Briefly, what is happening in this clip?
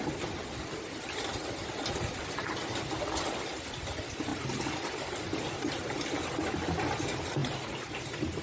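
Heavy rain falling steadily, with a few brief sharper hits from single drops or splashes.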